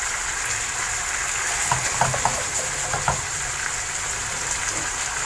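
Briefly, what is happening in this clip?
Chicken pieces sizzling and simmering in sauce in a frying pan, a steady frying hiss, with a few light clicks of a utensil against the pan.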